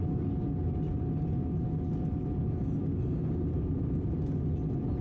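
Steady cabin noise of an Airbus A320-216 heard from a passenger seat: the CFM56 jet engines and rushing airflow make a low, even roar, with a couple of faint steady tones running through it.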